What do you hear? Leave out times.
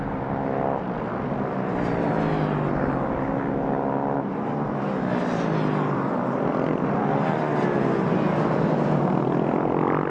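A pack of KTM 690 Duke single-cylinder race bikes at racing speed, several engines overlapping, their pitch rising and falling as the riders shift gears and sweep past.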